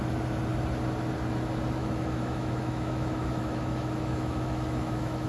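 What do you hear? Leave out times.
Case IH 2388 combine harvester running steadily while cutting wheat: a loud, even engine drone with a constant low hum, with the threshing machinery turning under it.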